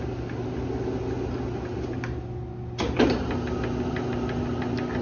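Electric dough sheeter running steadily, its motor and rollers humming as a sheet of dough passes through. About two and a half seconds in there is a click and the hum changes tone.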